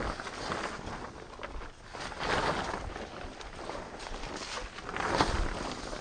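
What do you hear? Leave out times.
A fabric tractor cover being dragged and bunched up, rustling and crinkling in irregular bursts.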